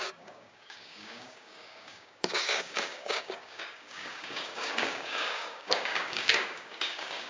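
Handling noise close to the microphone: rustling, scraping and small knocks as things are moved about, sparse at first and busier after a sharp click about two seconds in.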